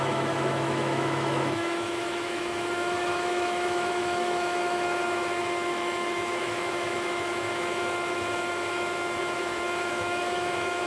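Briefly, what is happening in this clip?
Hoover Commercial Dual Purpose upright vacuum cleaner (C1417) running steadily.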